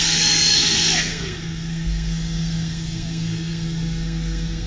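Black Diamond JetForce avalanche airbag's electric fan running with a loud whooshing whine, then spinning down about a second in. A steady low mechanical hum continues underneath.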